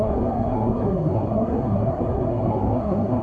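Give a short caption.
Steady rumbling room noise of an indoor badminton hall during play.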